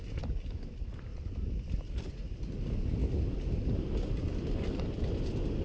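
Raw helmet-camera audio of a mountain bike descending a rough dirt trail: wind buffeting the microphone in a heavy rumble, with the tyres and bike clattering and knocking over rocks and bumps.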